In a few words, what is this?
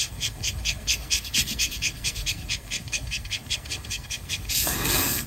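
marker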